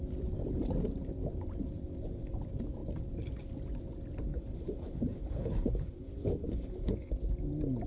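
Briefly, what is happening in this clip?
Wind and water noise on a bass boat's bow with the steady hum of an electric bow-mounted trolling motor, its pitch bending briefly a few times.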